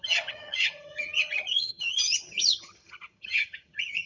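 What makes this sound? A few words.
magpie-robin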